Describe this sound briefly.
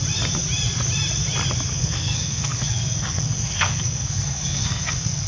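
A steady high-pitched insect drone over a low rumble.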